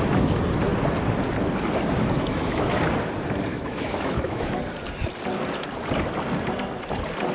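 Wind buffeting the microphone of a camera on a moving kayak, with water sloshing and splashing around the hull. The low wind rumble eases off about halfway through.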